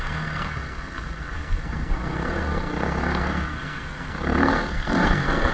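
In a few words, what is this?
motorcycle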